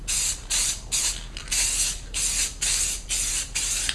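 Aerosol can of silver spray paint hissing in short, quick bursts, about two or three a second, as a light misting coat goes onto bare wood trim.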